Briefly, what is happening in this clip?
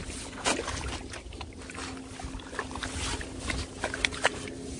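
A metal shovel digging in wet tidal mud: repeated scrapes, squelches and sloshes as the blade cuts into a water-filled hole.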